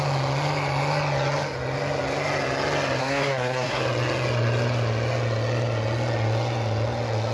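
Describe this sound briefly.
A modified pulling tractor's diesel engine running flat out under heavy load as it drags a weight-transfer sled: a loud, deep, steady drone that holds its pitch.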